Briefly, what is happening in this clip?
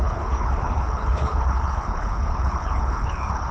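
Outdoor ambience by a lake: a steady high insect drone over a low rumble.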